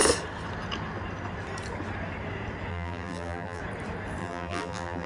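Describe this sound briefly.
A person slurping instant ramen noodles.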